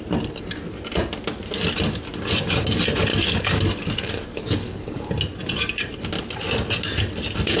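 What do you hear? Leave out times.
Irregular metallic clinks, knocks and scraping as hand tools work an old steel electrical box loose from the wall.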